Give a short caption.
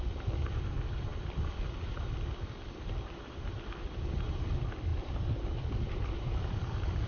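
Ride noise from a gravel bike on a forest trail: wind rumbling on the camera microphone over the hiss of tyres rolling on the track.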